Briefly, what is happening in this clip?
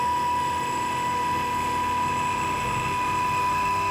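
Rolls-Royce (Allison) M250-C20B turboshaft engine running during a cold start, heard from inside the helicopter cockpit. A strong turbine whine rises slowly and evenly in pitch over a steady rumble as the engine spools up.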